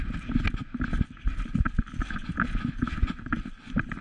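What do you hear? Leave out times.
A collar-mounted GoPro on a running Irish wolfhound, jostled with each stride.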